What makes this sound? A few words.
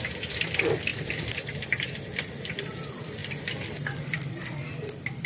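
frying oil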